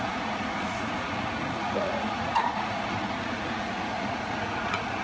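Steady hiss from the pot of sofrito and raw rice on the lit gas burner, with one sharp click about two and a half seconds in.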